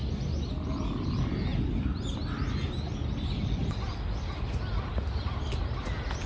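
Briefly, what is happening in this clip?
Birds around a pond: crows cawing and ducks calling at intervals, over a low steady rumble.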